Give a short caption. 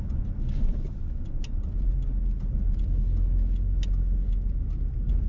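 Inside the cab of a 2010 Ford Ranger pickup with a 2.3-litre four-cylinder, driving on snowy roads: a steady low engine and road rumble, with occasional sharp ticks.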